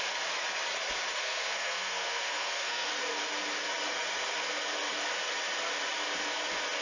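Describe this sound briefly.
Hoover front-loading washing machine running on a 30 °C wash: a steady, even whirring hiss that holds at one level throughout.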